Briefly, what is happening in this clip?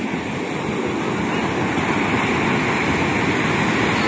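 Ocean surf breaking and washing up a sandy beach.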